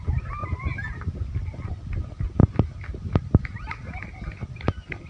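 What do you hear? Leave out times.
Rumbling handling noise and footsteps from a phone carried by someone hurrying on foot.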